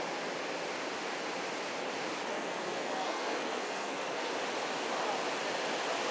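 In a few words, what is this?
ocean waves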